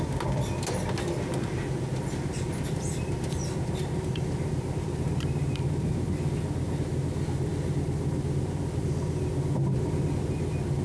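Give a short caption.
Sleeper train running at speed, heard from inside the coach.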